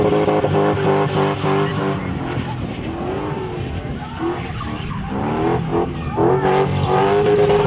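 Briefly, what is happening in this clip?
Car engine revved hard during a spinning display.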